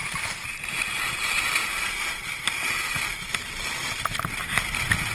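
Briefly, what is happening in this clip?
Salomon snowblades hissing and scraping over snow at speed, mixed with wind rushing over the microphone. The noise rises and falls.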